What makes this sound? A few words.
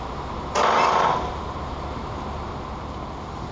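hydraulic jack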